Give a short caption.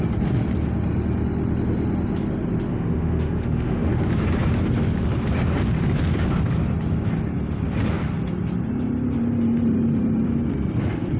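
Double-decker bus's diesel engine running under way, heard from inside the upper deck.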